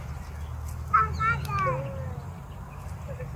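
A toddler's high, wordless vocal sounds, a few short squeals and babbles, the longest about halfway through, over a steady low rumble.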